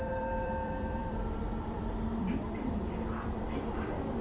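Singapore MRT train running, heard inside the carriage: a steady low rumble of the train on the rails, with a few steady whining tones that stop about one and a half seconds in.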